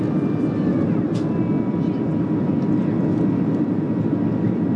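Steady cabin roar of a Boeing 737-300 with CFM56-3 engines, heard from a window seat over the wing while descending on approach, with a faint steady high whine over it.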